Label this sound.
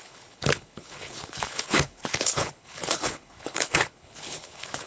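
slime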